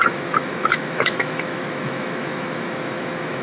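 Small plastic or foil packets being handled: a quick run of about six short clicks and squeaks between half a second and one and a half seconds in, then only faint background.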